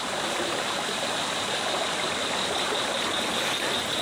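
Shallow river running over rocks: a steady rush of flowing water, growing slightly louder.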